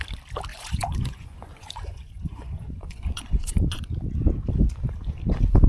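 Water splashing as a hooked speckled trout is swung up out of shallow water and handled, with sharp drips and ticks. Under it runs an uneven low rumble, loudest near the end.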